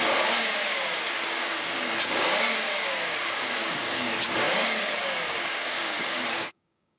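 Car engine running and revved in three throttle blips about two seconds apart, the pitch falling back after each one. The sound cuts off suddenly near the end.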